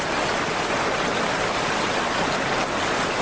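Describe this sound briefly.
Heavy rain pouring down, a steady, unbroken rushing noise.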